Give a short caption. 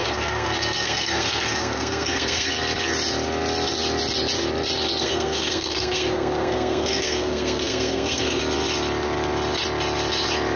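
Backpack brush cutter engine running at high revs throughout, its pitch wavering slightly as the cutting head works through grass and weeds. Frequent sharp clicks and rattles run over the engine sound.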